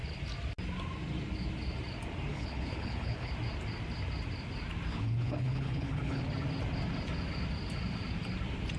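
Insects chirping in rapid, evenly spaced pulses over a steady low rumble, which swells louder briefly about halfway through.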